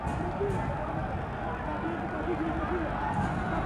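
Stadium ambience of a football match: a steady hiss of background noise with faint, distant voices shouting now and then.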